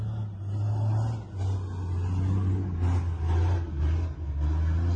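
Kamaz rally truck's diesel engine running hard under load through soft sand, its pitch rising and falling as it revs, over a steady hiss.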